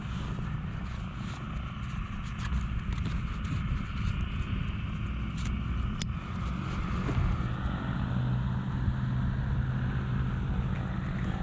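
Steady engine drone that grows louder in the second half, with one sharp metallic click about six seconds in as a clip on the parachute pack is snapped.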